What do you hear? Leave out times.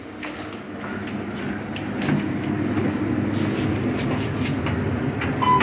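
Passenger elevator car ascending.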